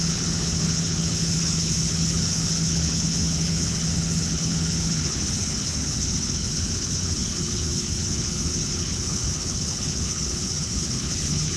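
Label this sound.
engine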